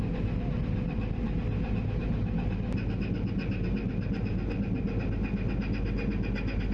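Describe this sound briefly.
Ship's heavy diesel engines running steadily under way.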